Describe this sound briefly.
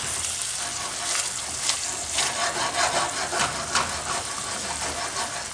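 Kingfish slices frying in a thick masala gravy, sizzling steadily in the pan, while a wooden spatula stirs and scrapes through the gravy in three spells. A few sharp knocks of the spatula against the pan stand out.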